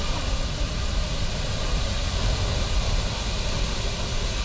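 Antonov An-124-100's four Lotarev D-18T turbofan engines running loudly and steadily as the aircraft taxis and turns on the runway, a dense rumble and hiss with a faint steady whine over it.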